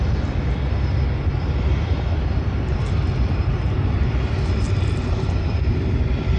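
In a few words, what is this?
floatplane engine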